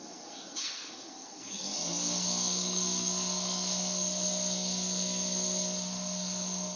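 Electric motor of Cowen honey-extraction line machinery switching on about one and a half seconds in. It comes up to speed within half a second, then runs steadily with a low hum and a high whine. A single knock comes just before it.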